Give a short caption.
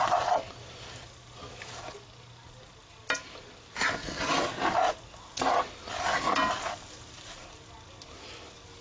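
A spatula scraping and stirring chicken in a frying pan in short, irregular strokes, a few of them sharp knocks against the pan, with pauses between. A faint sizzle of the chicken cooking in the seasoning and water runs underneath.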